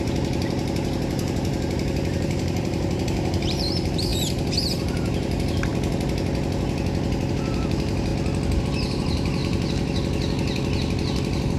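A motor runs steadily with a fast, even pulse. A few sharp high chirps come about three and a half to four and a half seconds in, and fainter quick chirps near the end.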